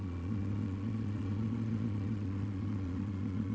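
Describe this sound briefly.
Cazador golf cart's engine running at a steady pitch as the cart drives along on sand, heard from the driver's seat.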